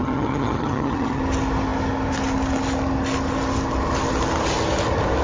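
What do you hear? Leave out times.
Jeep engine running steadily at low speed with a constant hum while crawling over a trail.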